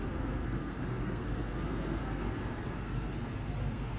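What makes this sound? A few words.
car blower fan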